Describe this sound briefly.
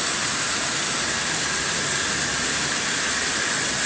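Märklin H0 model trains running on stamped-steel M-track.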